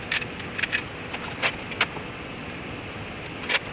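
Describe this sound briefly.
Metal parts and hand tools clinking and clattering irregularly as they are handled during assembly, over a steady background hum.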